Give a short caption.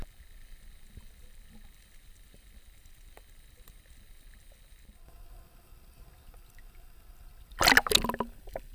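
Shallow seawater sloshing and splashing around a camera held at the surface.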